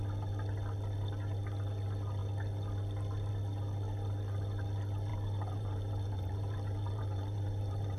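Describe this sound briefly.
Aquarium pump and filter running: a steady low hum with water trickling and bubbling into the tank.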